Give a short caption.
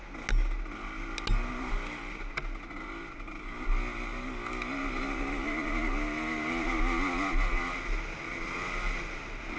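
Dirt bike engine revving up and down repeatedly as it is ridden over rough trail, mixed with wind noise.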